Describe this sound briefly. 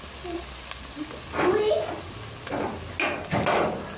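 Minced meat sizzling in a clay pot over a gas burner while it is stirred, with a few spoon scrapes and knocks against the pot and jar as red pepper paste is spooned in.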